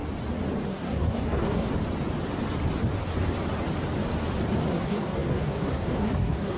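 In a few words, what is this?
rain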